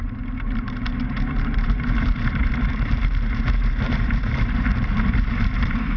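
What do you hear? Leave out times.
2000 Subaru Impreza 2.5RS's flat-four engine running hard under racing load, its pitch rising and falling with the revs, over the rush of studded ice-racing tyres on the ice.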